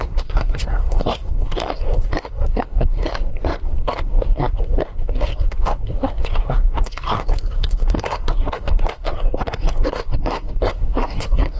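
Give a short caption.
Close-miked mukbang chewing: a person biting and chewing crunchy, chili-coated food in a dense, unbroken run of wet crunches and crackles.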